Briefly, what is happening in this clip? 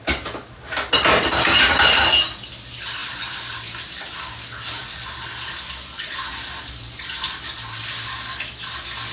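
Dishes, bowls and utensils clattering as they are cleared off a kitchen table.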